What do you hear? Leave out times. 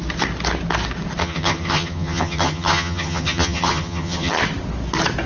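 Rider-Waite tarot cards being handled: a string of light, irregular taps and snaps as cards are laid onto a wooden desk and the deck is squared and shuffled in the hands.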